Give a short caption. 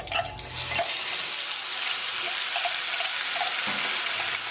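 Ground chili spice paste frying in hot oil in a metal wok.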